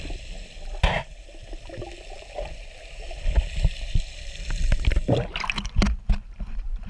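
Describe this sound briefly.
Muffled sloshing and gurgling of lake water around a camera held underwater, with a few sharp splashes scattered through.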